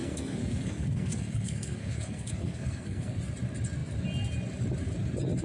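Outdoor urban waterfront ambience: an uneven low rumble, with faint voices near the end.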